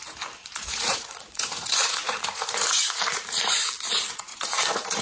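Foil wrapper of a hockey card pack crinkling and tearing as it is peeled open by hand, an irregular run of crackles.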